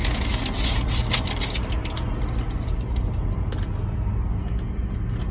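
Plastic taco sauce packet crinkling and being torn open by hand: a quick run of crackles in the first couple of seconds, then softer scattered rustles. A steady low hum of the car's cabin runs underneath.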